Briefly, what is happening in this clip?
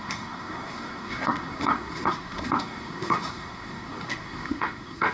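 Kitchen knife slicing champignon mushrooms on a plastic cutting board: sharp taps of the blade reaching the board, in runs of several quick cuts with pauses between.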